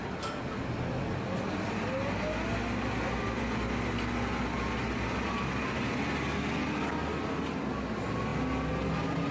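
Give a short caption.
2002 Nova Bus LFS diesel transit bus running under way.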